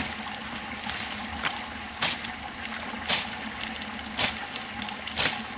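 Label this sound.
machete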